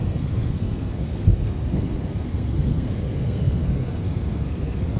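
Heavy rain pouring steadily in a storm, with a deep continuous rumble underneath.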